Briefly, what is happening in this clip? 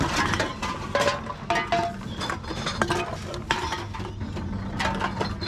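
Aluminium drink cans clinking and knocking as they are taken out of a plastic bag and fed one at a time into a TOMRA reverse vending machine, with the bag rustling and the machine's mechanism running underneath.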